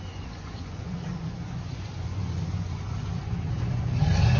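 Chevrolet Silverado SS pickup's V8 engine idling steadily, getting louder about four seconds in.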